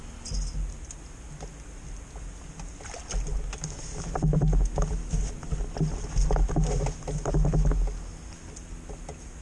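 Irregular knocks and rustles of a feeder fishing rod and reel being handled as the line is wound in, loudest from about three to seven and a half seconds in.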